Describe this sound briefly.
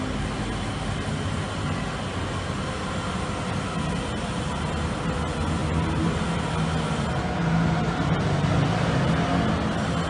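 Street traffic.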